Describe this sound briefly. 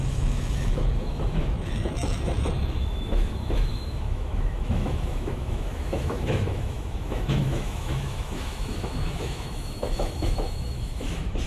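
Freight train rolling past on the rails: a continuous low rumble of wheels with clicking over the rail joints and some high wheel squeal.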